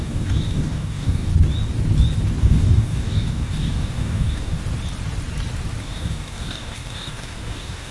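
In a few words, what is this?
thunderstorm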